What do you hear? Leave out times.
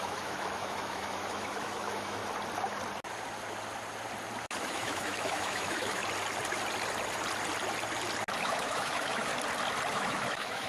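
Shallow stream running and rippling over stones and through the bamboo tubes of a fish trap, a steady rushing of water that shifts abruptly in tone several times.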